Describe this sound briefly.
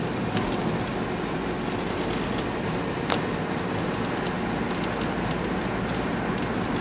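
Steady engine and road noise inside a moving van's cabin, a constant drone.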